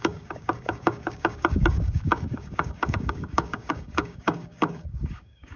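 Hand-pump plunger of a plastic pump-up garden sprayer being worked up and down, a quick run of plastic clicks and rubbing at about four a second that stops about five seconds in. The sprayer is not building pressure.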